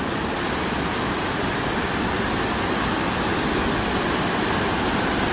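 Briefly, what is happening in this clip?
Waterfall.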